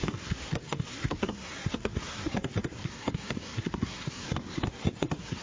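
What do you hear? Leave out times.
Aerial fireworks display: shells bursting with a steady run of sharp bangs and pops.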